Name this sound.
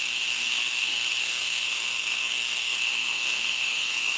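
spark plug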